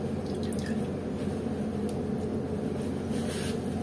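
Whey dripping faintly from a cheesecloth bundle of warm quark through a stainless-steel colander into the pot below, with a brief swishing sound near the end, over a steady low room hum.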